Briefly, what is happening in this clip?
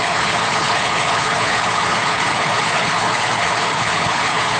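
John Deere 6150R tractor's six-cylinder diesel idling steadily, the engine still cold, with a steady whine over the engine note.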